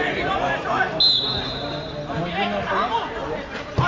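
Spectators' voices chattering, cut through just over a second in by one loud, steady blast of a referee's whistle lasting about a second.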